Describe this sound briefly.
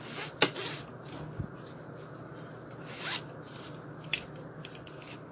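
A fabric dog collar with a plastic buckle and metal D-ring being turned over in the hands: scattered soft rustles and a few sharp clicks.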